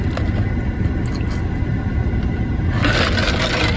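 A person taking a noisy slurping sip of an iced energy drink about three seconds in, over a low steady rumble.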